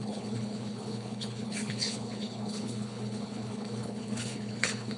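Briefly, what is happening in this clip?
A Yorkshire terrier chewing small pieces of raw carrot and apple picked out of a plastic ice cube tray, heard as scattered short crunches and clicks over a steady low hum. The tray slows her down, so she chews each piece instead of gulping them.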